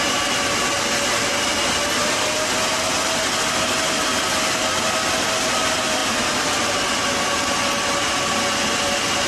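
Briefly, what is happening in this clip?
Cisco equipment chassis cooling fans running loudly with a steady whine.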